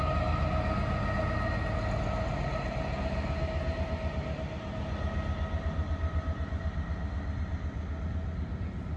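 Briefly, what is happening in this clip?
Freightliner Class 66 diesel-electric locomotive passing.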